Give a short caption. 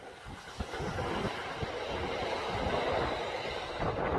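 A train running on its rails.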